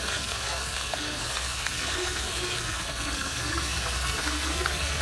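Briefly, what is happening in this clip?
Hilsa fish heads frying in hot oil in a steel karahi: a steady sizzle, with light stirring from a metal spatula.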